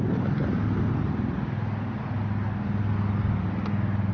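A motor or engine running steadily, a low even hum.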